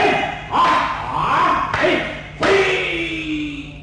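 Wooden practice swords (bokken) clacking together, with loud shouted kiai from the two swordsmen. The strikes come near the start, about a second in and again past halfway, and the last shout is long and falls in pitch.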